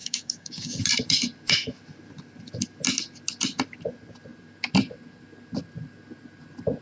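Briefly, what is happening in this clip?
Small metal hard-drive parts and hand tools clicking, tapping and clattering on a desk mat as a laptop hard drive is taken apart.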